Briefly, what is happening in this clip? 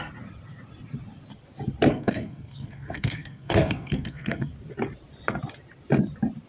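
Adjustable wrench and locking pliers clinking, knocking and scraping against the drive coupler on an Oster blender's motor shaft as it is unscrewed, with the motor held by hand. Irregular metallic clicks and knocks throughout.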